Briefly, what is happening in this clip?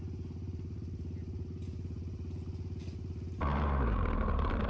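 Dirt bike engine under way on a rough trail, its revs rising and falling, loud.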